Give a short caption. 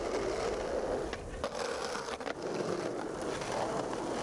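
Skateboard wheels rolling steadily over concrete and asphalt, with a few sharp clacks of the board striking the ground.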